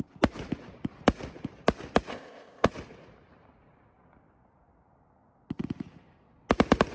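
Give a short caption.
Pyro Demon 500-gram repeater cake firing. Sharp shot reports come in clusters with short lulls between them, and each trails off into crackling stars.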